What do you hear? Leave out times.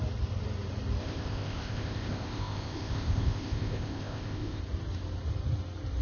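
Steady low rumble with faint voices in the distance.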